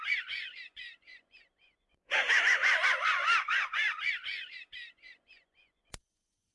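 A quick run of high rising-and-falling chirps, about five a second, fading away, played twice the same way; a sharp click follows near the end, then a faint steady hum.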